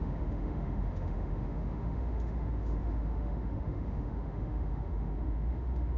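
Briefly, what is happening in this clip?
Steady low rumble of road, tyre and engine noise inside a Jeep Wrangler's cabin at highway speed, with a few faint light ticks.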